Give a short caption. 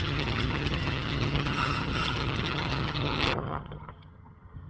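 Mountain bike riding fast down a dirt trail: knobby tyres rumbling over roots and rocks and the bike rattling over bumps, with wind buffeting the microphone.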